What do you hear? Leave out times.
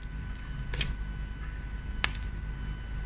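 A cardboard phone box being handled: about seven short, irregular clicks and taps of fingers and fingernails on the box.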